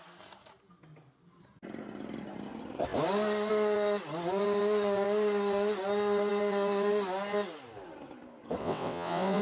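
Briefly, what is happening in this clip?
Small handheld chainsaw cutting wood in several separate runs.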